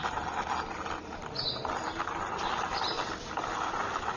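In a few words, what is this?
bird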